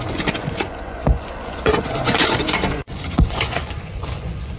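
Sledgehammer striking and breaking stones on a rock pile: two heavy blows about two seconds apart, with lighter clinks in between.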